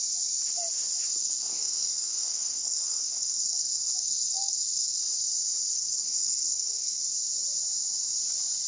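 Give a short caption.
Steady, high-pitched insect chorus, an unbroken buzzing hiss that does not change throughout, with a few faint short chirps now and then.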